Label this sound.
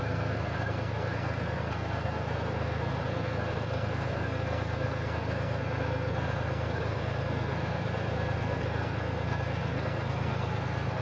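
tank engine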